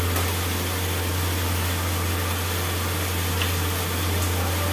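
A steady low hum over the even, faint hiss of khaja dough rounds frying in hot ghee in a steel kadhai, with a couple of light taps from a slotted steel spoon.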